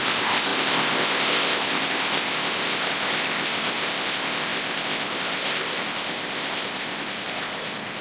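Heavy hail pelting a driveway, a dense steady hiss of countless small impacts that eases slightly near the end.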